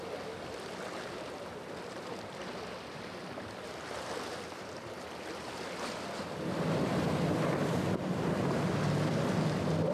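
Wind on the microphone over the wash of water. About six and a half seconds in, a center-console boat's outboard engine running at speed comes in much louder, with the rush of its spray.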